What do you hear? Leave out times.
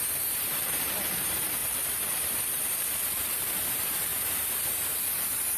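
Air rushing out of a Suzuki Jimny tyre through an ARB E-Z Deflator with the valve core pulled, as the tyre is aired down for off-road driving.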